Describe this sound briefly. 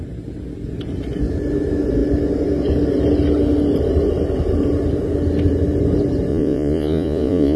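Radio-controlled model excavator's electric motor running with a steady whine while the arm and bucket dig into sand.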